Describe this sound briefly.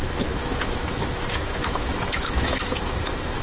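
Soft eating and handling noises: scattered small clicks from chewing shrimp and from a paper packet being handled, over a steady low hum.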